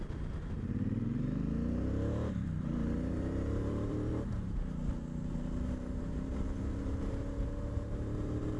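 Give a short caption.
Triumph Bonneville Speedmaster's 1200 cc parallel-twin engine heard from the saddle while riding: the revs climb under throttle, drop sharply at each upshift and climb again, many times over, with spells of steady cruising in between.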